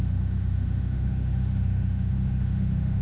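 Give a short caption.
Steady low drone of a car's engine and road noise heard inside the cabin.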